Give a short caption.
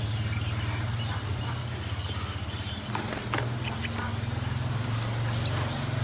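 Gouldian finches giving short, high chirps scattered throughout.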